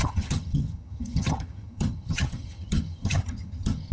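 A deck of Lenormand cards being shuffled by hand and cards laid down on a wooden table: a string of short, irregular card snaps and taps, about two a second.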